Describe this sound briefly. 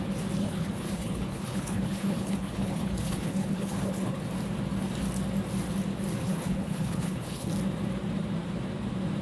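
Fingers squishing and kneading wet crushed slate pencil powder in a glass bowl, a continuous crackly, gritty squelching over a steady low hum.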